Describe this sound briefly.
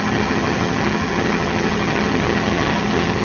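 A steady machine hum, like an engine running at constant speed, with an unchanging low drone and a faint higher tone.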